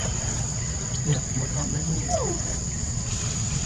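Insects droning steadily at a high pitch, with a few short falling calls about a second and two seconds in, over a low rumble.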